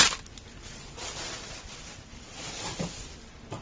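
Fireworks packs being handled on a surface: one sharp knock shortly after the start, then faint rustling with a few small clicks.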